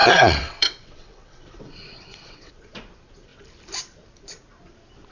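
A man's short wordless vocal outburst right at the start, reacting to the heat of spicy noodles, followed by a sharp click and then faint mouth, sipping and swallowing sounds as he drinks.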